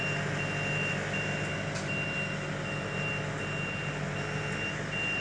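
Yanmar combine harvester's diesel engine running steadily while its reverse alarm sounds a high beep repeating about every three-quarters of a second, the signal that the machine is in reverse.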